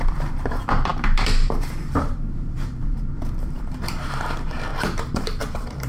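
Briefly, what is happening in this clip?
Plastic wrap and packaging of a hockey card box being torn open and crumpled, with cardboard thunks as the box and packs are handled.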